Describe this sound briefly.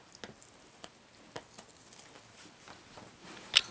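Siberian husky gnawing at a cardboard hang tag on a plush toy: scattered soft clicks and crackles of teeth on card.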